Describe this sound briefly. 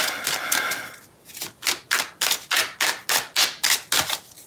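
Tarot deck being shuffled by hand, overhand.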